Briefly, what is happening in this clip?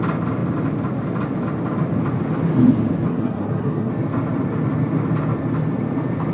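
Steady low rumble of a car driving at road speed, heard from inside the cabin, with a few scattered light clicks and ticks.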